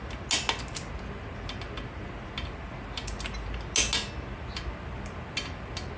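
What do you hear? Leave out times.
Click-type torque wrench breaking over at its set torque as the camshaft cap bolts on a Kawasaki KFX 400 cylinder head are tightened in stages.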